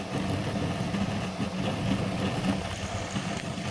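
Folgertech Kossel delta 3D printer running flat out at five times its set print speed, its stepper motors making a busy warble of short, rapidly shifting tones as the hotend darts back and forth laying infill. At this speed the infill is coming out poorly.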